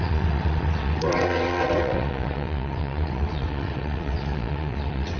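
A freight locomotive's air horn sounds one blast of about a second, several tones at once. Under it runs the low, steady rumble of the freight cars rolling past.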